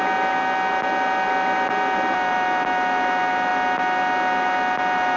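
Helicopter intercom audio with no one talking: a steady electrical hum of several pitches, with a faint tick about once a second.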